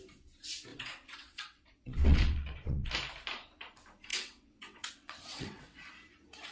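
Hands pressing on a laptop screen's plastic bezel and handling its cables: scattered light clicks and taps, with one heavier thump a little after one and a half seconds in.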